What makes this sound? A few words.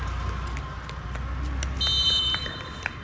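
whistle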